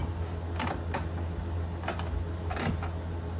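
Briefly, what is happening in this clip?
Irregular light clicks and taps of a circuit board being pressed down and seated onto the plastic pins of a 2003 Ford F-150 instrument cluster housing, with a steady low hum underneath.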